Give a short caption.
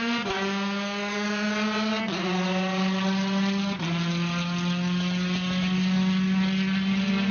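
Rally car engines revving hard as cars pass one after another, the pitch sweeping up and down with throttle and gear changes.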